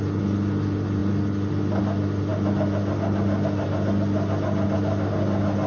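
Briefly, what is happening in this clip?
Schaublin bench lathe running steadily, its motor and spindle giving an even hum.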